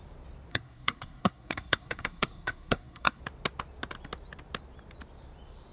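Footsteps of several people walking off on hard ground: sharp, irregular steps about three or four a second, growing fainter toward the end, over a steady high hiss.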